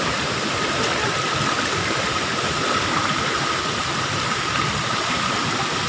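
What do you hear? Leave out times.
Steady rush of water flowing into a rock-lined natural pool, with a thin steady high tone over it.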